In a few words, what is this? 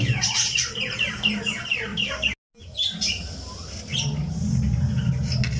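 bird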